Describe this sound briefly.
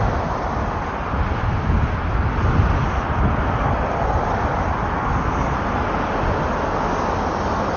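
Inline skate wheels rolling over a paved path: a steady rough rolling noise, with wind rumbling on the microphone.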